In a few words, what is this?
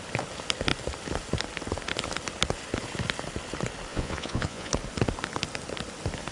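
rain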